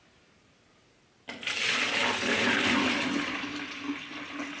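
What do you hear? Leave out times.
Cooled wort poured in a heavy stream from a stainless steel stockpot into a glass jug fermenter, splashing and foaming as it fills.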